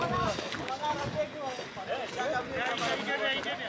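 Background chatter of several people's voices overlapping, some of them high-pitched, with no clear words.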